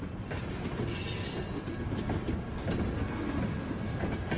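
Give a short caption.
Tank cars of an oil train rolling past.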